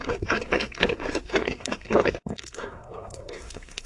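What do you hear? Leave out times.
Close-miked bites and chewing of glazed roast chicken.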